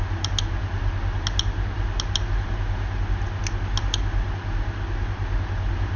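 Computer mouse clicking: a dozen or so short sharp clicks, mostly in close pairs, over a steady low hum.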